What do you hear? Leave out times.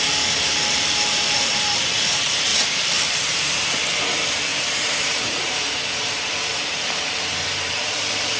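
Angle grinder running steadily, its abrasive disc scrubbing the cast-iron top face of a Massey Ferguson 35 four-cylinder engine block to clean it for the head gasket.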